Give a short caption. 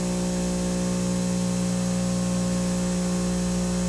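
Steady electrical hum with a faint hiss beneath it, unchanging throughout: mains hum on the audio line.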